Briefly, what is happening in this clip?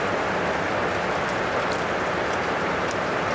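A steady, even rushing noise, with a few sharp clicks and clacks from eating by hand.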